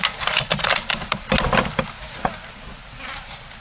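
A rapid, irregular run of sharp clicks and taps close to the microphone, thinning out about two and a half seconds in.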